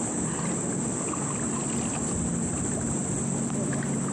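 Insects in a steady, unbroken high-pitched chorus, with a faint low hum beneath.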